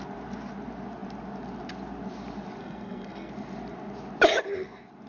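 A person clears their throat once, briefly, about four seconds in, over a steady low background hiss.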